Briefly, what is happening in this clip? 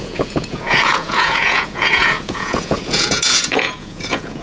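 Tableware being cleared by hand: a bowl with a spoon in it and a plate picked up off a table, with scattered clinks and knocks of the spoon and dishes and a few louder stretches of scraping and rustling.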